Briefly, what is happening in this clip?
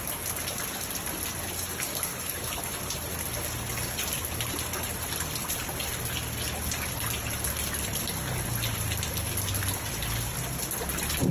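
Steady rain falling on a garden pond and its rocks.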